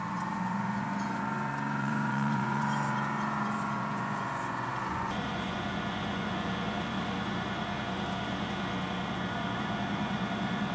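LAV-25 light armored vehicle's diesel engine running steadily. About halfway through the sound changes abruptly to a denser, even engine hum as the vehicle swims in the water.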